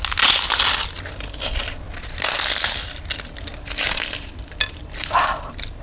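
A crisp fried papad being crushed by hand over a plate of rice, crackling and snapping in about four bursts, the loudest about half a second in and about two and a half seconds in.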